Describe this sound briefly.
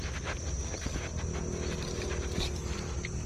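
Water sloshing and small splashes as a gill net is pulled by hand out of shallow floodwater. Underneath runs a steady low rumble and a thin, steady high-pitched whine.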